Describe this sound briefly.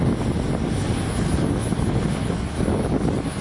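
John Deere 6630 tractor's diesel engine running steadily under load as it pulls a plough through the soil.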